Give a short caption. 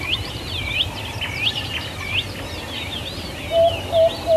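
Forest bird chorus: many small birds chirping and twittering throughout.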